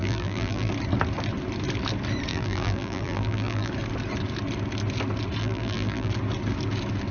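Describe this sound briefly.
Many young rats scrabbling and moving about in wood-shaving bedding, a dense, irregular patter of small scratches and rustles over a steady low hum.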